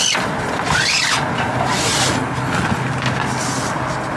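Thin tie-down strap webbing being pulled through its buckle to tighten it: two short zipping rasps that rise and fall in pitch, followed by a few light clicks.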